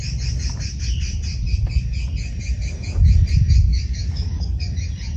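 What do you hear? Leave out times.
Insects chirping in a fast, even, repeating rhythm.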